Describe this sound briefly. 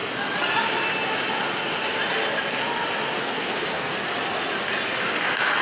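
Indoor arena crowd murmur, with the hoofbeats of a cantering horse on the arena footing.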